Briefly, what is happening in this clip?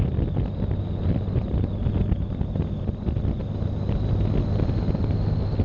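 Motorcycle engine running steadily at cruising speed, heard from a camera mounted low on the bike, with wind rushing over the microphone.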